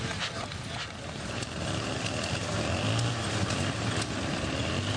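Old stationary engines running, a low steady hum with scattered knocks.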